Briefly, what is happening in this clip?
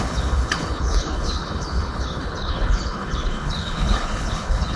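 A small songbird singing a quick series of short, falling chirps over a low, steady rumble.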